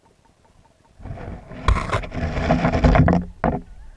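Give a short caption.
Muffled knocks and rough scraping on an underwater camera housing as it is jostled against submerged twigs and leaves.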